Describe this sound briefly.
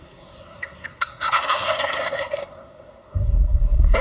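Wild turkey gobblers calling.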